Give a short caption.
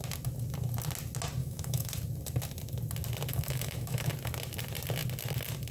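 Hinoki cypress wood burning, crackling and popping irregularly over a steady low hum.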